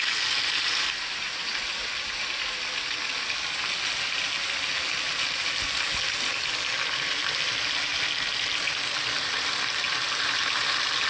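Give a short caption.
Chuck roast searing in hot fat in a stainless steel pan, the final sear of a reverse sear: a steady sizzle.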